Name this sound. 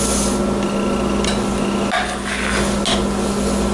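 pouring oats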